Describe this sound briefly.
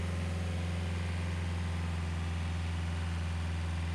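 Rayco RG50 stump grinder's engine running steadily, a low, even drone with no change in load.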